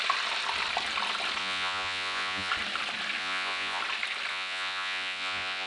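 Potato chunks deep-frying in a pot of hot oil: a steady sizzle dotted with fine crackles.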